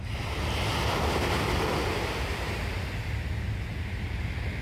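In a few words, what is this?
ocean waves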